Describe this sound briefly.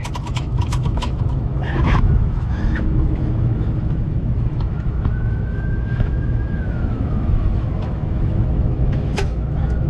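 A truck engine idling steadily.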